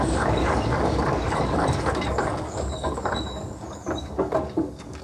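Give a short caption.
Steam traction engine under way: its running gear and drive wheels clatter and squeal steadily.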